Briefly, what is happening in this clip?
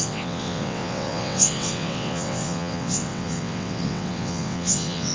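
Birds chirping and singing.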